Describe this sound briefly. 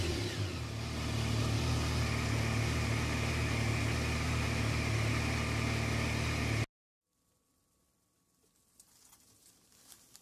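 Yamaha FJ-09's inline three-cylinder engine idling in neutral, revved by hand with the throttle several times, the pitch rising and falling back each time.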